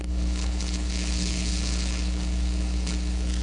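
Electrical mains hum with buzz and hiss in the audio feed. It drops out for a moment under half a second in, then comes back louder and steady after a click. It is the sign of a fault in the sound system's cabling, which the crew take for a short in a cord.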